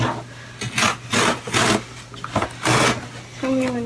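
Scissors cutting through a taped cardboard box: four short cuts spread over about two seconds.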